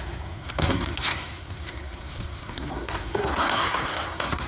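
Lined notebook paper being folded and handled by hand: soft rustling and crinkling, with a few small clicks and a brief louder rustle about a second in.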